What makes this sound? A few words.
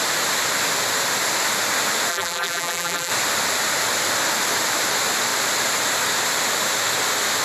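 waterfall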